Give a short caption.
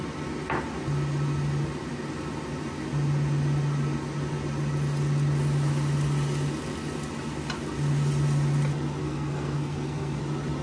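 Induction cooktop humming.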